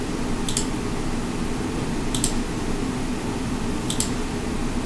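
Computer mouse button clicked three times, about every second and three quarters; each click is a quick double tick of press and release. A faint steady hum runs underneath.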